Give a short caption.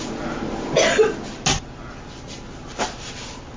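A person coughing.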